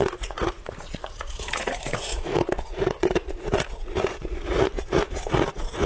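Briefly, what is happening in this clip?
Close-miked chewing of crushed ice: a rapid, steady run of crisp crunches, with a metal spoon scooping and scraping through crushed ice in a silicone bowl.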